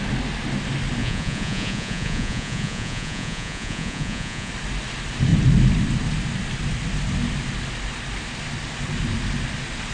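Distant thunder from a monsoon thunderstorm rumbling low and continuously, swelling to its loudest about halfway through.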